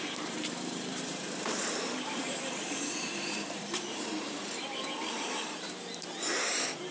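Workshop background with a low steady hum, scattered small clicks and knocks, and one brief loud rustle about six and a half seconds in.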